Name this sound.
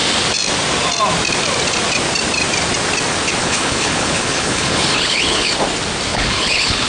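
RC car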